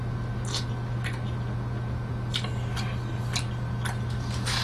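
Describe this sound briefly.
A person chewing a big mouthful of pizza: irregular wet smacks and clicks of the mouth, over a steady low hum.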